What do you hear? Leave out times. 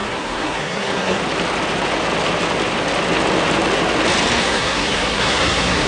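Wood chips pouring off a conveyor onto a pile.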